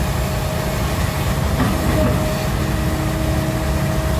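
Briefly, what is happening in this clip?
Cat hydraulic excavator's diesel engine running with a steady hydraulic whine, the engine note deepening and swelling in spells as it digs and swings loads of dirt and rock into a dump truck bed. A few knocks mark material landing.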